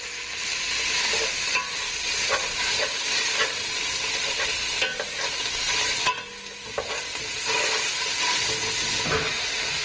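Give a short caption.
Ground turkey sizzling steadily as it browns in a pot, while a utensil breaks it up and stirs it, scraping and tapping against the pan.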